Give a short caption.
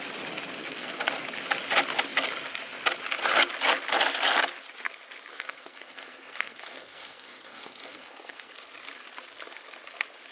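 Mountain bike tyres rolling and crunching over a dirt and gravel trail, with many clicks and knocks as the bike goes over rough ground.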